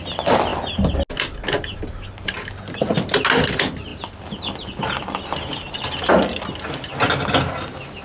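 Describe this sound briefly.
A hand staple gun snaps several times as it drives staples through chicken wire into the wood of an old dresser.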